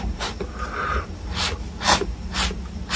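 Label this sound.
stick on canvas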